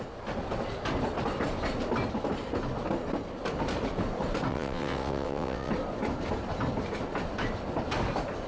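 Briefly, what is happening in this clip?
Vale of Rheidol narrow-gauge railway carriage running slowly over the track: a steady rumble from the wheels, with many sharp clicks and knocks from the rail joints and points.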